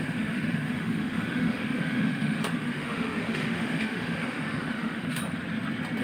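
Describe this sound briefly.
Steady roar of a commercial gas wok burner running at full flame.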